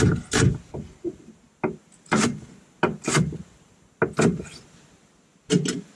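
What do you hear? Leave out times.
Kitchen knife chopping frozen celery on a wooden cutting board.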